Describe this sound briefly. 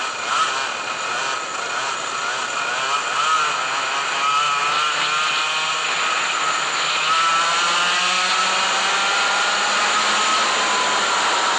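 100cc two-stroke racing kart engine running hard, heard close from the kart itself.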